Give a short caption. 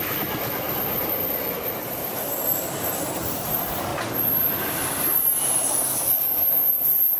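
Diesel train passing close by: the horn sounds and drops in pitch as the locomotive goes past, over the engine's low drone.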